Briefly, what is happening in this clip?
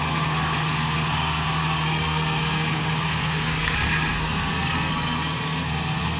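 Kubota DC-70 combine harvester's diesel engine running steadily under load as the tracked machine climbs out of the mud, a continuous low hum.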